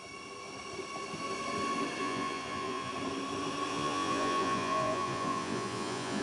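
Adelaide Metro 4000-class electric multiple unit passing close by, its wheels rumbling on the rails under a steady high whine, growing louder as the cars go past.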